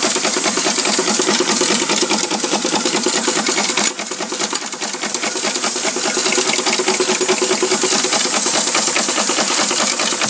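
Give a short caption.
4-inch scale Burrell traction engine under steam.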